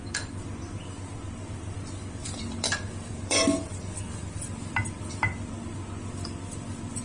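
Kitchen utensil clatter: a steel plate clinking with a short ring about three seconds in, among scattered lighter knocks and clicks of a rolling pin on a marble rolling board.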